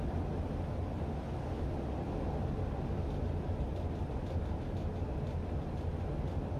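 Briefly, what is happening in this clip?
Steady low rumble inside an articulated bus cruising along the O-Bahn guided busway: engine and tyres running on the concrete guide track, unchanging throughout.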